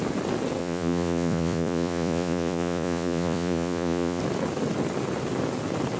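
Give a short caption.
Heavy rain falling, a steady, even rush with no breaks.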